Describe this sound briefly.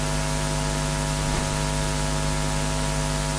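Steady electrical mains hum with many overtones and a hiss, from an amplified microphone and sound system left open with nobody speaking.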